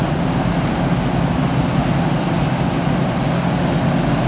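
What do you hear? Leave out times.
Liebherr 974 hydraulic excavator's diesel engine running steadily under load as it digs and swings, with a thin high whine that fades in and out.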